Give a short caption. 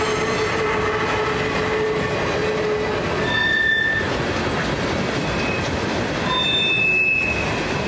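Railroad cars rolling past with their steel wheels squealing against the rails.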